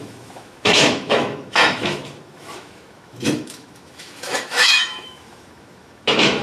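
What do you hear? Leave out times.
Laser-cut steel slats clanking against a perforated steel table top as they are handled and dropped into its tab-and-slot joints: a string of separate metal clanks and knocks, some ringing briefly.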